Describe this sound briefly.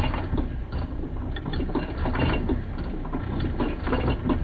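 Brother Boutique 751 sewing machine running steadily while stitching a zigzag seam: a fast, even rattle of the needle and feed mechanism over a low motor hum.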